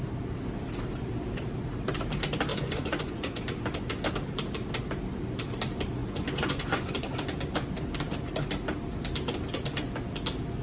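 Typing on a computer keyboard: quick runs of keystrokes starting about two seconds in, with short pauses between runs, over a steady low hum.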